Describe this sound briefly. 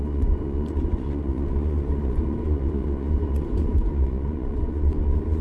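Jet airliner cabin noise while taxiing: a steady low engine rumble with a thin steady whine above it, heard from inside the cabin.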